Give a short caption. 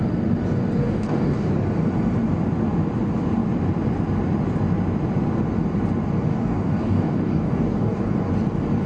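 Steady cabin noise inside a Boeing 737-800 in flight: its jet engines and the air rushing past the fuselage make an even, unbroken rush with a faint steady hum.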